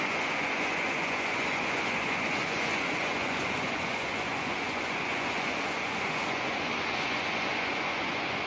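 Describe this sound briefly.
Steady rain falling, a continuous even hiss.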